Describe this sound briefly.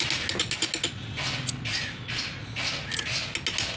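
Hand ratchet wrench clicking on an engine.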